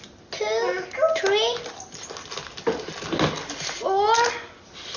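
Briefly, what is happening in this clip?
A child's wordless vocal sounds, three or four short bursts, between the crinkle of foil-wrapped mini KitKat bars being taken from a glass jar and set on a countertop.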